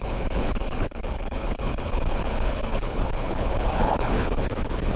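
Honda Africa Twin 1100 motorcycle under way on a wet road, gathering speed: steady wind rush on the microphone over the parallel-twin engine and tyre noise. An oncoming pickup truck passes about four seconds in.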